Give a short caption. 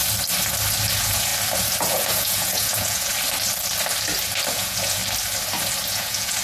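Chopped onion frying in hot mustard oil in a steel kadhai, with a steady sizzle, as the onion softens towards transparent. A spatula stirs the pan, adding a few sharp clicks and scrapes against the metal.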